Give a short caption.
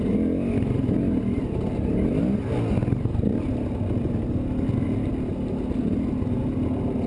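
Dirt bike engine running under load along a rough trail. Its revs rise and fall again and again as the throttle is worked.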